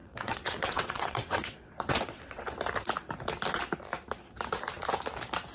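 Toy packaging crinkling and clicking in the hands, a quick irregular run of small clicks and crackles, with a slightly louder snap about one and a half seconds in, as a Puppycorns surprise package resists being opened.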